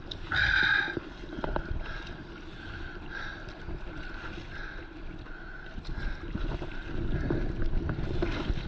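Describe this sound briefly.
Stand-up paddleboard being paddled through seawater.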